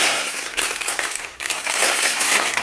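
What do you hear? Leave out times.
Clear plastic packaging crinkling and rustling as hands unwrap and handle a bundle of small zip bags of diamond painting drills.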